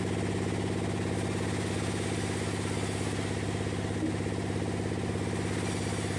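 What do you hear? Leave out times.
Band sawmill running steadily as beams are sawn from logs, its machinery making an even drone.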